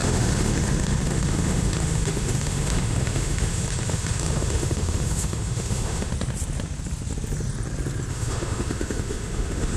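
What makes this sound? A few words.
motorcycle engine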